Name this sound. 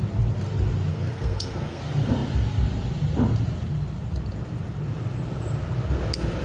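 rumble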